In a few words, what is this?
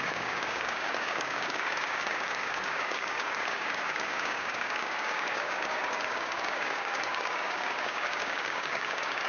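applause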